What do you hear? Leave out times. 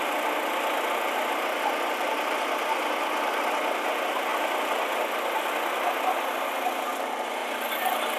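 Wood-Mizer EG100 board edger's small engine running steadily.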